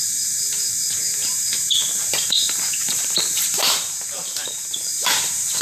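Badminton rackets striking a shuttlecock in a fast rally: a series of sharp, short hits, the loudest a full overhead swing about three and a half seconds in. Crickets chirp steadily underneath.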